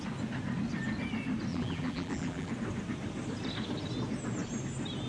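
A train running on track, a steady low rumble, with birds chirping over it several times.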